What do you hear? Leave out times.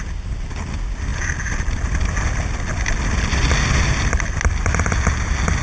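Wind rushing over the camera's microphone in paraglider flight: a steady low rumble that swells and eases with the gusts.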